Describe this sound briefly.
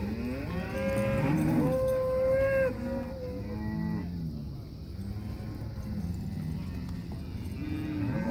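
Cattle mooing repeatedly.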